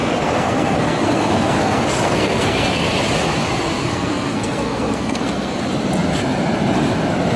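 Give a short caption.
Sea surf breaking and washing up a sandy beach, with gusty wind buffeting the microphone.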